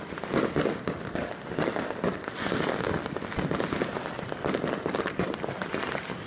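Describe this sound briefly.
Fireworks and firecrackers going off all around in a dense, unbroken barrage: many overlapping bangs and crackles, with a few short high whistles.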